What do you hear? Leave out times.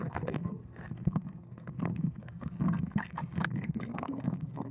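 Underwater sound of a swimming pool, heard through a phone held below the surface.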